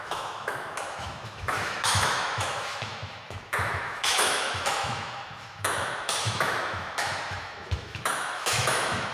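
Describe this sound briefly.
Table tennis ball clicking off the bats and table in a fast rally, with several hard hits among the lighter strokes. Each hit echoes in the hall.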